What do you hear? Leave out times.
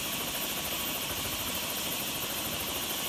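Light helicopter running on the ground with its main rotor turning: a steady high turbine whine over the rotor's rushing wash, unchanging throughout.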